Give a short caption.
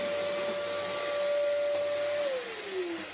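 Vacuum cleaner sucking up sawdust from a freshly routed wooden sign: a steady motor whine over a rush of air through the hose.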